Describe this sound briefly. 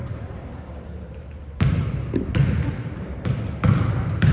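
Basketball bouncing on a gym floor: a few single bounces.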